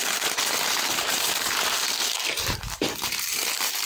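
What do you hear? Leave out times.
Bubble wrap and aluminium foil crinkling as gloved hands unwrap them, in irregular handling rustles and crackles throughout.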